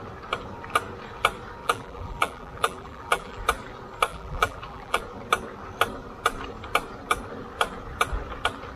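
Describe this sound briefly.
Delfast electric bike riding over a gravel trail: a low rumble from the tyres.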